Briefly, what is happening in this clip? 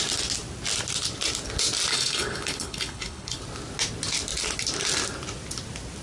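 Screwdriver prying at the plastic case of a DIY 18650 power bank box to release its snap tabs: plastic scraping and creaking with many sharp clicks.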